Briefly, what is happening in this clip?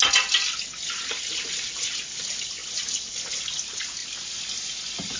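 Kitchen tap running steadily into the sink while plates are rinsed. Several clinks and knocks of crockery are heard as dishes are set into a drawer dishwasher's rack.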